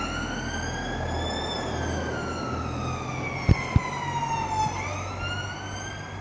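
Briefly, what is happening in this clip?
Emergency vehicle siren wailing, slowly rising and falling in pitch.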